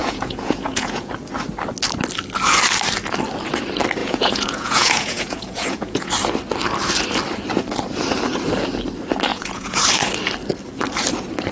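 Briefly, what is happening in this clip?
Crisp crunching bites of a red apple and chewing between them, close to the microphone, as the apple is eaten down around its core.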